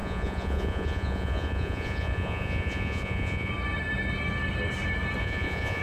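Diesel locomotives idling on the service tracks: a steady low rumble with a constant high whine over it.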